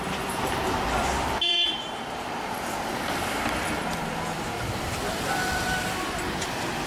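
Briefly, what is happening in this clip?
Street traffic running steadily.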